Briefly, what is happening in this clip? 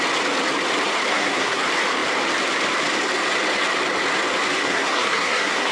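Ride-on miniature park railway train running along its track: a steady rumble and rattle of small wheels on the rails and the wagons, with a faint steady high whine throughout.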